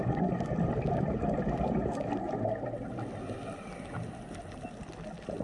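Uneven rumbling water noise with faint scattered clicks, easing off in the second half.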